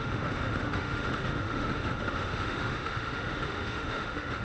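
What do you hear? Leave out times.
Motorcycle on the move, its engine running under a steady rush of riding noise.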